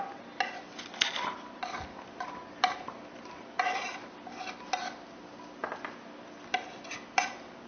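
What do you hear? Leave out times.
Kitchen knife chopping garlic cloves on a wooden cutting board.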